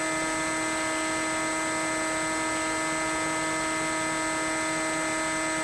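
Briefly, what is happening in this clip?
Electric motor and propeller of a Skywalker FPV plane at steady cruise throttle: a constant droning tone with overtones over a steady hiss.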